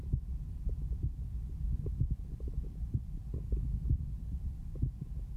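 A human heartbeat heard through an MD One stethoscope's chest piece held on the chest: regular short thuds over a steady low rumble.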